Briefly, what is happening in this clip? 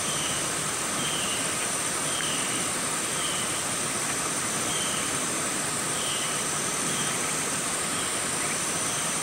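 Evening insect chorus in a field: a steady high-pitched trill over a softer pulsing one.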